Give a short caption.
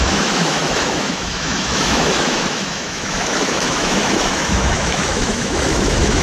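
Small waves lapping and washing up on a sandy, shell-covered shoreline, with wind rumbling on the microphone.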